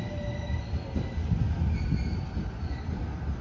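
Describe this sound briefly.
JR electric multiple-unit train pulling out of a station and receding.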